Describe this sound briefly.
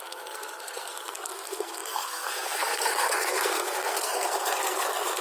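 Water gushing from the outlet pipe of a newly installed submersible borewell pump.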